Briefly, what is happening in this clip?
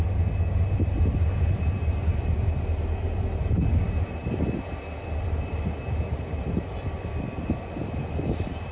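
XR class diesel-electric locomotives hauling a grain train at walking pace, engines rumbling with a steady whine over them.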